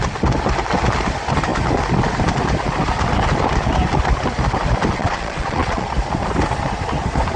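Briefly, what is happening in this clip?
Passenger train running along the track, heard from on board: a steady rumble with many quick clicks and clatters of the wheels over the rails.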